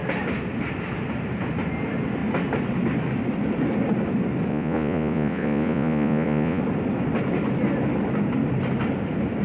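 Passenger train running along the line, heard from inside a carriage: a steady rumble of wheels on rails, with a few faint clicks from the wheels passing over rail joints.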